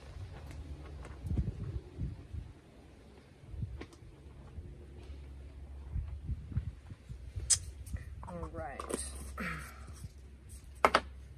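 Small handling noises as dye is worked from a jar with a paintbrush: soft low knocks and two sharp clicks near the end, over a steady low hum. A short murmur of voice comes in about three quarters of the way through.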